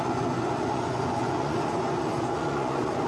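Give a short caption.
Propane forge built from an ammo can, its burner running steadily with a constant rumbling hiss while a blade heats in the flame.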